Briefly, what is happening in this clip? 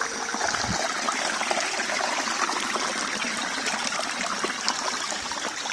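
Small rocky forest creek running, a steady rush and trickle of water over stones.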